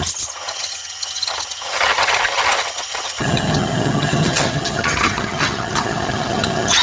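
Plastic parts of a Dyson cordless vacuum being pressed and fitted together by hand during reassembly: scattered clicks, knocks and scraping of plastic against plastic and a wooden floor, with a brief high squeak near the end.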